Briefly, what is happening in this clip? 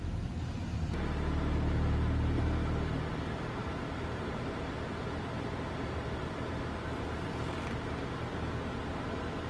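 Steady low hum of a car at idle, heard inside the cabin.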